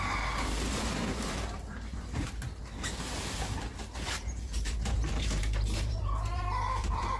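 Knocks and clatter of an old wooden cabinet being handled and shifted. Chickens cluck repeatedly in the last few seconds.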